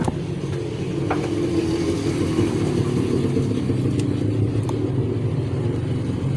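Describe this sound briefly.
A steady low mechanical rumble, like a motor vehicle running nearby, with a few light clicks as wires and a small amplifier board are handled.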